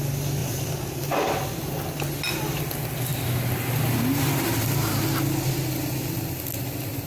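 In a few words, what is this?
engine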